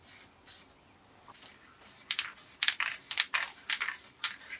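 Aerosol spray-paint can firing short spurts of paint onto a bicycle frame, a few at first, then many quick ones from about halfway in, as the fade colours are worked back and forth.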